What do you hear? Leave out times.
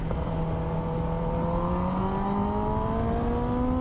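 2021 Kawasaki ZX-10R's inline-four engine running under heavy wind rush. Its note holds steady.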